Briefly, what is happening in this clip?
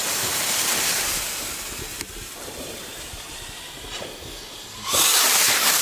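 Magnum Shellrockets' F2 ball-shell rocket motors hissing on lift-off.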